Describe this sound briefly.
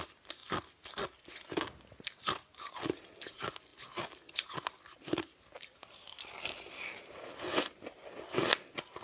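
Shaved ice being crunched and chewed in the mouth, close-miked: a rapid, uneven run of sharp, crackly crunches as each spoonful is bitten down.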